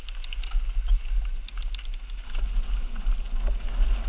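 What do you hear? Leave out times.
Mountain bike descending a dirt singletrack, heard from a camera on the rider.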